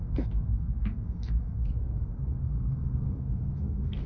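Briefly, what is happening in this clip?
Wind buffeting the microphone outdoors: a steady, fluctuating low rumble with a scatter of short, faint clicks over it.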